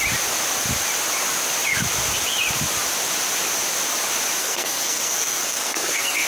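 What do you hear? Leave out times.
Outdoor ambience: a steady high-pitched hum throughout.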